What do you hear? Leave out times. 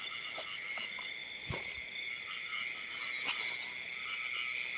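Night chorus of frogs croaking in short repeated calls over a steady, high-pitched insect drone.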